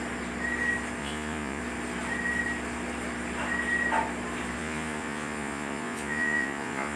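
Steady mechanical hum, with a short high beep every couple of seconds. A few faint clicks come from the metal light stand and ring light as they are adjusted.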